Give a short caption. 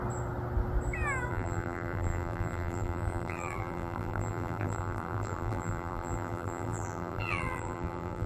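Stray cat mewing over and over.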